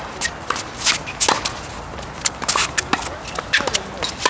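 Tennis ball struck by a racket and bouncing on a hard court during a rally: a string of sharp pops, the loudest about one and a half seconds in.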